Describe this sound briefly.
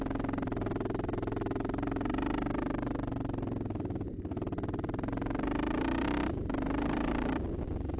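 Yamaha Raptor 660 ATV's single-cylinder four-stroke engine running under throttle, revving up and easing off several times, heard from a camera mounted on the quad, with rattling from the ride.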